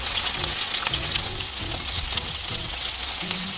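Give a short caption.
Soy-and-ginger-marinated pork loin slices sizzling steadily in a nonstick frying pan over low heat.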